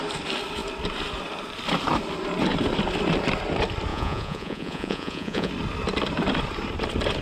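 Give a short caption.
Mountain bike descending a rough downhill trail at speed: a steady rush of tyres on dirt with constant rattling and knocking from the bike over bumps, and wind rumbling on the microphone.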